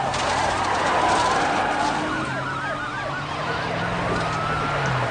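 Police car sirens on the episode's soundtrack, several at once: quick rising-and-falling yelps repeating a few times a second over a slower wail. A hiss of traffic noise comes in just after the start.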